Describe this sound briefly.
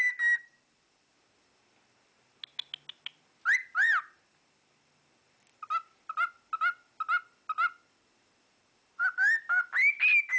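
Cockatiel whistling.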